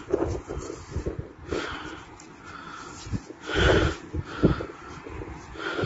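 A few faint breaths from a man, soft puffs about two seconds in, around four seconds and near the end.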